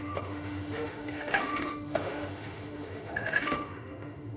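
Soaked dried peas poured into an aluminium pressure cooker in several short pours, clattering onto the pot and the peas already in it, with a little water trickling in.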